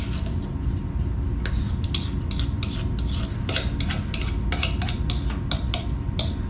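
A spoon scraping and clicking against the side of a mixing bowl as egg mixture is scooped out and portioned, in many short, irregular clicks over a steady low hum.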